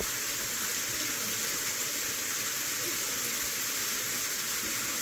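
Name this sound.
waterfall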